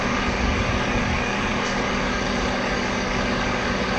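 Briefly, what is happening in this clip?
RC model boat's motor running at a steady pitch, a whine with a hum beneath it, picked up by the microphone of a camera mounted on the boat's deck.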